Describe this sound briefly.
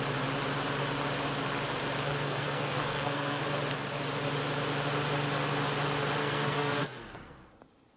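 Vintage 1960s NuTone exhaust fan running.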